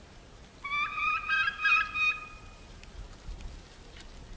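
Wild turkeys calling: a clear, faint run of pitched notes that steps up and down in pitch, starting about a second in and lasting about a second and a half.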